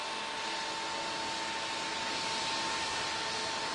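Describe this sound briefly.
Airbus A350-900's Rolls-Royce Trent XWB turbofans at takeoff thrust during the takeoff roll and lift-off: a loud, steady jet rush with a high, even whine.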